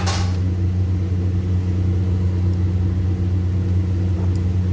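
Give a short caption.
Breaded cauliflower pieces frying in hot oil in a pan, a steady sizzle under a louder, steady low machine hum.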